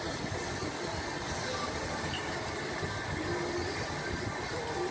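Loud, steady restaurant din: an even rumbling noise with faint indistinct voices mixed in.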